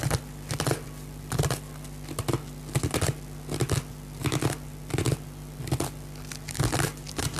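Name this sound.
ice chewing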